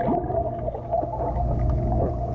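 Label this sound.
underwater pool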